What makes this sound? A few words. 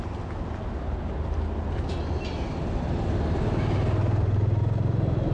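motorcycle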